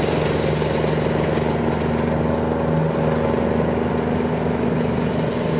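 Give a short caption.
John Deere riding lawn mower running steadily while its deck cuts grass.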